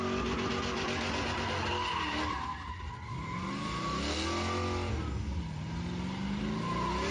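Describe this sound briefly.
Pickup truck doing a burnout: the engine revs hard, its pitch climbing and dropping again several times, over the steady hiss and squeal of spinning tyres.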